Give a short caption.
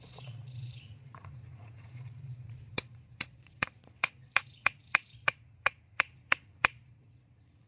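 A wooden stick pounding on a log.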